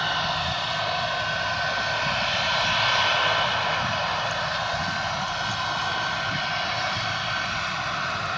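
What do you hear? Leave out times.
Claas Lexion combine harvester running while cutting and threshing wheat: a steady dense drone of engine and threshing machinery, growing a little louder as it comes closer.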